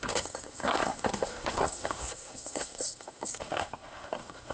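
Brown paper gift bag rustling and crinkling as hands dig through it, with irregular sharp crackles.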